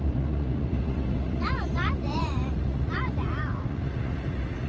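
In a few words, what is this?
car wash dryer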